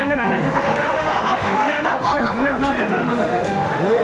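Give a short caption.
Crowd chatter: many young men talking and calling out over one another at once, a steady dense babble of voices.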